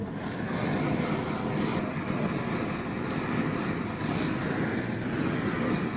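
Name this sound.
blowtorch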